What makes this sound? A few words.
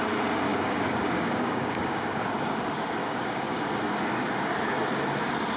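background noise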